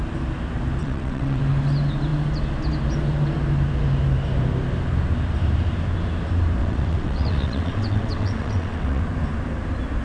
bikers along mosel river - Alf, bikers along mosel river
recorded may 31, 2008 - project: "hasenbrot - a private sound diary"